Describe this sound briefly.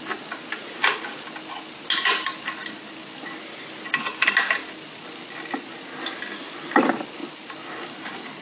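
Metal slide plate of a Singer 401 sewing machine being handled and slid into place over the bobbin area.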